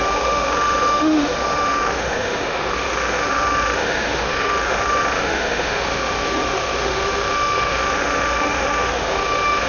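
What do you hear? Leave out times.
Handheld hair dryer with a comb attachment running steadily while blow-drying hair: a constant rush of air with a steady whine from the motor.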